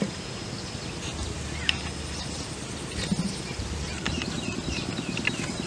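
Leaves and plant stems rustling and snapping as plants are picked by hand, with a few soft clicks.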